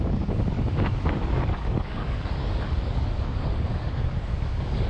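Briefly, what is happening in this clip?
Heavy wind buffeting on an action camera's microphone at downhill speed, over the steady rolling noise of longboard wheels on asphalt.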